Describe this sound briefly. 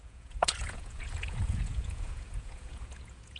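Hands digging and squelching in wet mud.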